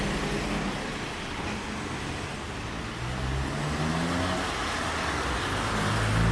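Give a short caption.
Street traffic.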